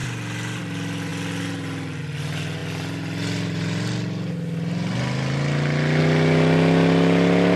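Ford F-150 pickup's engine pulling under load while it drags a car through a wet field by a rope. The engine note holds steady at first, then rises in pitch and gets louder over the last three seconds as it is given more throttle.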